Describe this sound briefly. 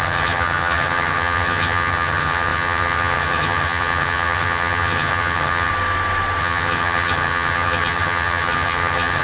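Computer keyboard keys and mouse buttons clicking in scattered, irregular taps, over a steady electrical hum with a faint high whine and hiss.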